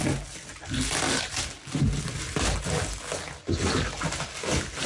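Black plastic wrapping crinkling and tearing as it is sliced open with a safety knife, in irregular rips and rustles.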